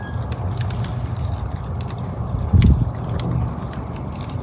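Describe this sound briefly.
Wood logs burning in an open fireplace: a steady low rush of flame with frequent, irregular sharp crackles and pops.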